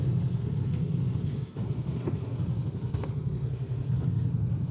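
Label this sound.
alpine slide sled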